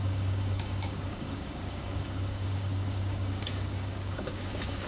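Mutton frying in hot ghee in a wok, a steady sizzling hiss with a few faint pops, over a low steady hum.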